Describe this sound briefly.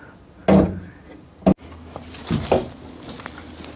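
A few sharp knocks and clunks as the soft-top frame and parts are handled against the truck's cab roof.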